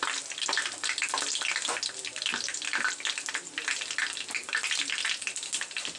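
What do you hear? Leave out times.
Buffalo chicken egg rolls deep-frying in hot oil: a steady, dense sizzling crackle of many small pops.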